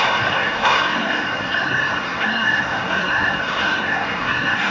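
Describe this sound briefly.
HO scale model train running on a club layout.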